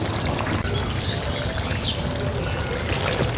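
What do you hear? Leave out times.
Pointed gourd malai curry simmering in the pan, a soft steady bubbling and crackling.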